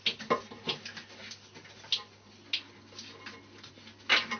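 Screwdriver unscrewing the back fixing screws inside an emptied ceramic toilet cistern: scattered small clicks and scrapes of metal against the screw heads and porcelain, with a louder cluster of clicks near the end.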